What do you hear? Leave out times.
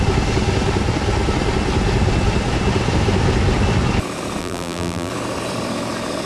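Ford F-250's 6.2-litre gasoline V8 idling steadily, with a few light clinks of tools on the plow's hydraulic pump fittings.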